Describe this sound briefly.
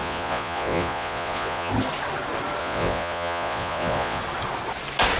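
Steady high-pitched insect chorus.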